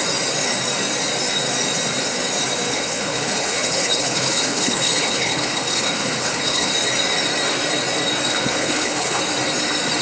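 Fuji Royal Discovery drum coffee roaster running steadily with a batch of green beans just charged: a steady hiss from its drum, exhaust fan and gas burner, with faint steady tones.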